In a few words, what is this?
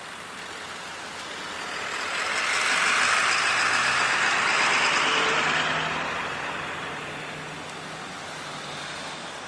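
road traffic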